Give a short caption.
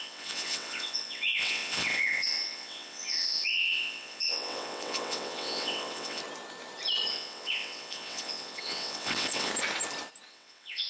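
Several small songbirds singing and calling outdoors, a busy run of short chirps and trills, with a few sharp knocks or taps among them. A faint steady high tone runs underneath.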